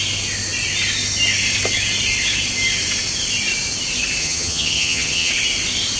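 Birds chirping in a dense run of short, falling chirps over steady cassette hiss and a low hum.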